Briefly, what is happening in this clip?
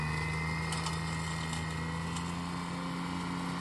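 Steiner 430 tractor's engine running steadily while driving its front-mounted Ventrac flail mower through weeds and brush. The engine note dips and recovers a couple of times under load.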